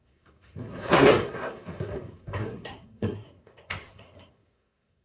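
A wooden cabinet frame is handled and test-fitted over a boxed microwave. About a second in there is a rough scrape, then several sharp wooden knocks over the next few seconds.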